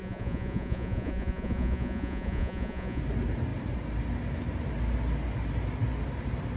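Steady low rumble of outdoor background noise, with a faint hum and no distinct events.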